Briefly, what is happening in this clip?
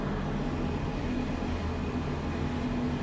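Gornergrat Railway electric cogwheel (rack) train running steadily downhill, an even rolling and running noise with a low hum.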